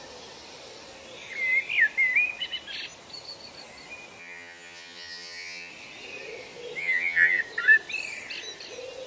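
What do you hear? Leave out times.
Birdsong.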